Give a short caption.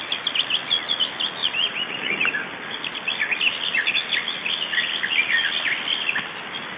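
Birds chirping in repeated bursts of quick, high notes over a steady background hiss.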